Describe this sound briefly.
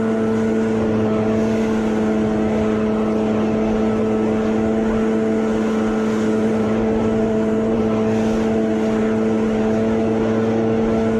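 Leaf blower running steadily at high speed, blowing edging debris and grass clippings off concrete sidewalk and driveway.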